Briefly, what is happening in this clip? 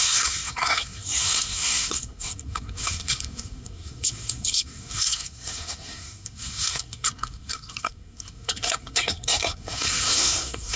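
Knife cutting vegetables and cheese for a pan dish: irregular scraping and crunching cuts with sharp clicks now and then.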